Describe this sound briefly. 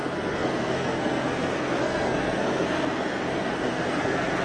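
Semi-truck diesel engine idling steadily at close range.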